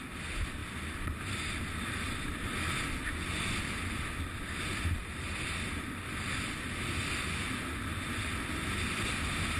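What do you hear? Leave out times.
Skis running through powder snow.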